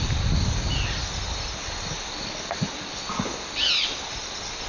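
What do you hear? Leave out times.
Wild birds calling in the open bush.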